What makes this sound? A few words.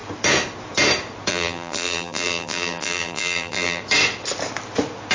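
hammer on anvil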